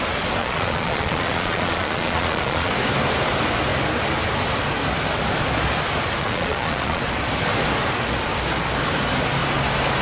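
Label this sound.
wind and water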